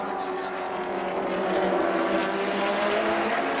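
Group A racing touring car engine running hard at speed, its note rising slowly as it pulls.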